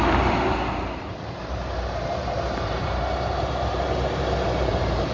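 Automated side-loading garbage truck's diesel engine running, loud and close at first, then dropping to a quieter, steady rumble about a second in as the truck moves along.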